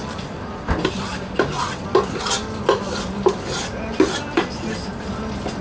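A utensil clinking and scraping in a bowl while scooping soufflé pancake batter: about seven sharp clinks over the middle few seconds. A steady low hum runs underneath.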